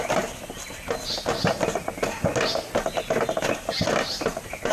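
Hands patting and pressing roti dough flat on a metal tray: a run of irregular soft slaps and taps, the sharpest just after the start.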